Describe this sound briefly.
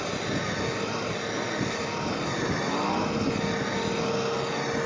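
Handheld cylinder gas torch burning with a steady hiss and a faint held tone, its flame played on the generator tube of a vintage Coleman 425E camp stove to preheat it for running on diesel.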